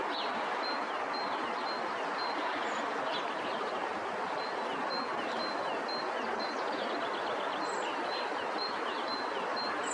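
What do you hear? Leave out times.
Outdoor ambience.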